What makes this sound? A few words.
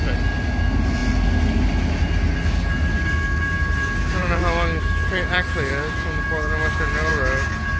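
freight train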